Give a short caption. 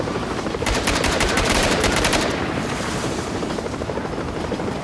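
Action-film sound mix of a helicopter and automatic gunfire: a steady low rumble throughout.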